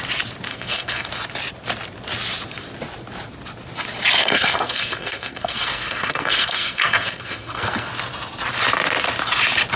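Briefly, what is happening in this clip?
Paper pages of a handmade junk journal, made of scrapbook paper and paper bags, being turned and handled.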